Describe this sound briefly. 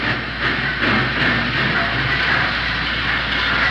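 Steam locomotive in a railyard, recorded on old tape.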